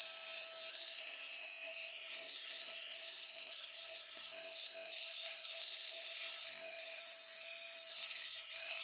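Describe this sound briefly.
MIUI mini cordless handheld vacuum cleaner running with a high-pitched motor whine.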